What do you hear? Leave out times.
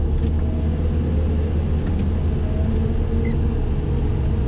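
Wheel loader's diesel engine running steadily as the loader pushes snow with a pusher box, heard from the operator's seat.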